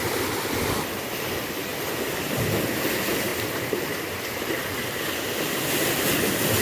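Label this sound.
sea waves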